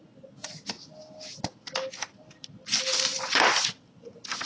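Sheets of printer paper rustling and crackling as they are handled and turned over. The loudest crackle comes a little past halfway, inside a second-long burst of rustling.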